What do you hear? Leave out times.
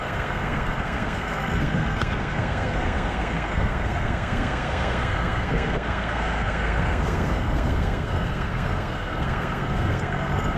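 Off-road jeep driving along a rutted dirt track, heard from on board: its engine runs steadily the whole way with no break.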